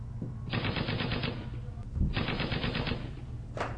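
Two short bursts of rapid automatic gunfire, each under a second long, less than a second apart, over a steady low hum.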